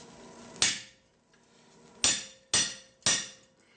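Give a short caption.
Hammer blows driving a hand-held slitting chisel into a bar of red-hot steel on an anvil, over a soft annealed steel saddle, to slit an eye. Six strikes.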